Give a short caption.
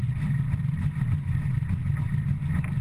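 Steam locomotive ČSD 475.179 running at about 100 km/h, heard from right beside its driving wheels and rods: a loud, steady, deep rumble of the running gear and wheels on the rail, with no separate beats standing out.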